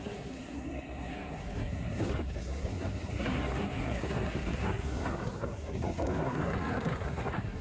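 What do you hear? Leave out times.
Micro F2 stock cars' small engines running round the oval, mixed with heavy wind buffeting on the microphone.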